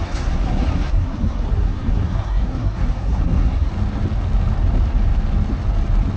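Car cabin noise while driving on a wet road in rain: a steady low rumble of engine and tyres, with a hiss of spray and rain on the windscreen, getting quieter near the end.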